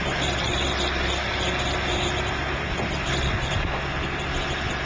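John Deere backhoe loader's diesel engine running steadily while the machine digs, with one sharp knock a little under four seconds in.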